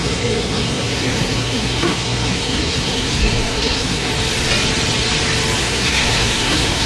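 Butter sizzling steadily as it melts in a hot skillet preheated in a 425-degree oven, nudged around with a spatula, with a few light taps against the pan.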